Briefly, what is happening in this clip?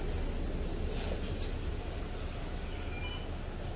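Mercedes-Benz Citaro city bus engine idling with a steady low rumble, slowly growing fainter, with a few clicks and short high tones.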